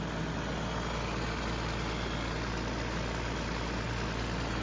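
John Deere 6068 six-cylinder diesel engine running steadily, freshly overhauled and running smoothly, the sign that its camshaft and fuel pump gear timing is set correctly.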